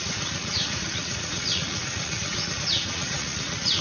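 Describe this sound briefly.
Outdoor ambience: a steady low hum like distant motor traffic.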